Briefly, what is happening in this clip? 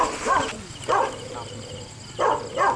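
A dog barking, about seven short barks, mostly in quick pairs.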